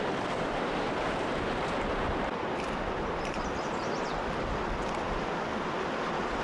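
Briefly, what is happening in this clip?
Steady rushing of river current, with wind on the microphone.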